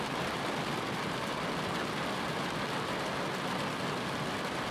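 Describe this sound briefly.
Steady rain falling: an even hiss that holds at one level, with no single drops or thunderclaps standing out.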